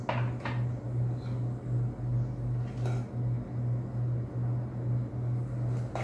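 Metal ladle scraping and clinking against a saucepan and glass ramekins as thick pudding is ladled out: a couple of scrapes just after the start, one about three seconds in and one near the end. Under it runs a loud, steady low hum that pulses about twice a second.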